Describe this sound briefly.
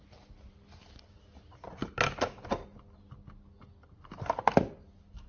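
Kitchenware being handled and set down on a hard surface: an irregular run of knocks, clicks and light clatters.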